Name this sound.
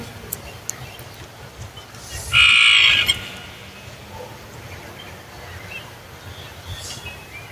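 animal call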